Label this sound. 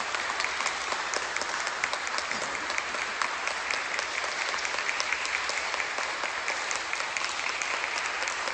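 audience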